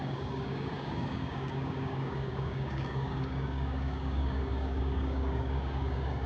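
Motor vehicle engine running with a steady low hum, its deeper rumble swelling about two and a half seconds in.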